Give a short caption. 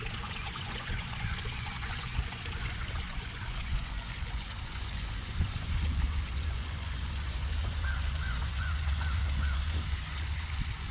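Shallow creek water trickling over rocks.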